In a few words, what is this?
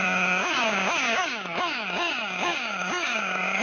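nitro RC engine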